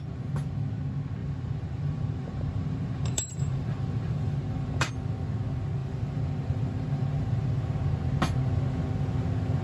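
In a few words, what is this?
metal tapping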